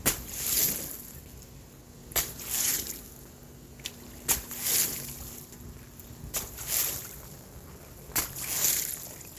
Sound effects > Natural elements and explosions
WATRSplsh-Samsung Galaxy Smartphone, CU Water, Jump In, Splash Nicholas Judy TDC
A jump in water splash.